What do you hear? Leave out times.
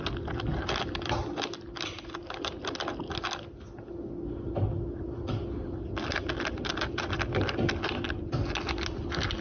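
A cat crunching fish-shaped crackers.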